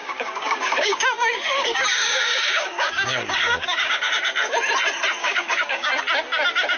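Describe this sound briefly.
A man and a woman laughing hard and continuously, their laughter shaken into a rapid flutter by the vibration plate they are sitting on.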